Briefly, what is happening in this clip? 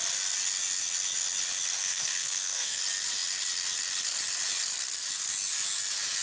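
Hand-held electric angle grinder with a flap disc grinding a small metal part clamped in a bench vise.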